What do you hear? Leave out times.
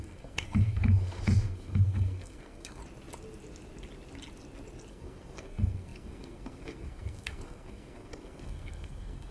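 Close-miked chewing and lip-smacking of mouthfuls of curry-soaked rice and mutton, with many small wet clicks.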